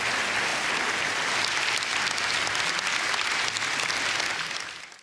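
Audience applauding steadily, fading out to silence near the end.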